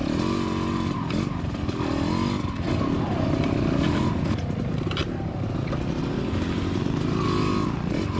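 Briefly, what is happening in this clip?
Small dirt-bike engines running, their revs rising and falling constantly.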